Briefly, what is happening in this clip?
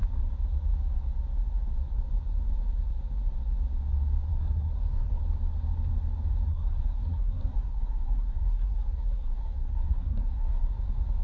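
Steady low rumble of a car driving at highway speed, heard from inside the cabin: engine and road noise.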